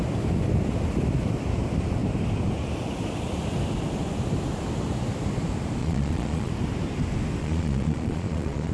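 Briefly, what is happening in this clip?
Wind buffeting the microphone in a steady low rumble, over the wash of ocean surf on the beach.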